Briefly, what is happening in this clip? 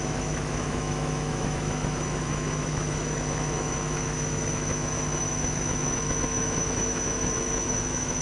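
Steady electrical hum and faint hiss with a thin high steady whine, the background of the chamber's open microphone feed.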